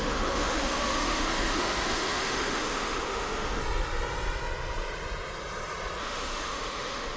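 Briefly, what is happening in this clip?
Large radio-controlled scale SA 315B Lama helicopter with a small gas-turbine engine, flying: a steady high turbine whistle over the drone of engine and rotor.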